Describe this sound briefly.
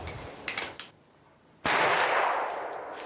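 A Marlin .22LR rifle firing .22 air-rifle pellets driven by nail-gun blanks.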